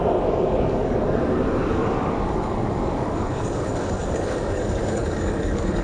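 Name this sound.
road traffic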